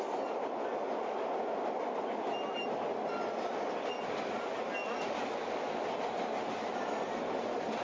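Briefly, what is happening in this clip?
Vintage R1/R9 subway cars running through a tunnel, heard from inside the front car: a loud, steady noise of wheels and motors on the rails that never lets up.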